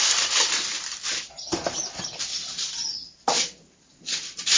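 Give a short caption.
Rustling and crinkling from hands working aluminium foil and dry seasoning around a fish.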